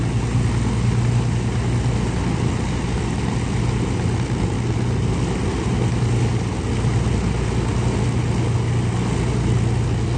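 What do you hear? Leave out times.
Avro Lancaster's four Rolls-Royce Merlin V12 engines running together at low power with propellers turning. A loud, deep, even drone that holds steady throughout.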